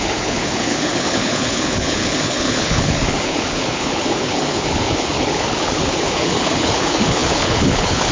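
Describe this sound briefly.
Steady rush of water spilling over a small weir into a creek, with wind gusting on the microphone.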